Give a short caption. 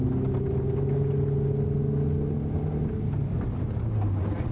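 Car engine pulling steadily and rising slightly in pitch, heard from inside the cabin.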